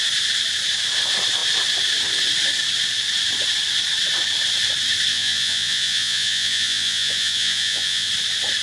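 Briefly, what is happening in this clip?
A steady insect chorus: a continuous high-pitched drone with a weaker, lower band beneath it. Faint scattered rustles and clicks sit under it.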